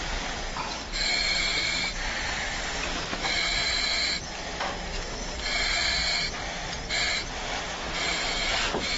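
Rhythmic hissing of a patient's breaths through an oxygen mask, in a steady cycle about every two seconds. A thin high whistle sounds between the hissing phases.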